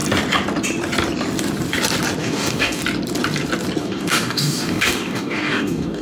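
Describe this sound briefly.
A person eating tacos, chewing with irregular crisp crunches and bites.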